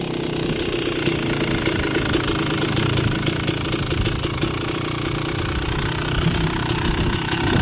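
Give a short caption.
2003 Kawasaki KX250's single-cylinder two-stroke engine running steadily.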